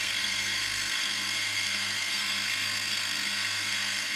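Small benchtop milling machine running steadily, its spindle turning a 5 mm carbide chamfering tool that is cutting graduation lines into a knurled micrometer nut: a steady high-pitched whine over a low hum.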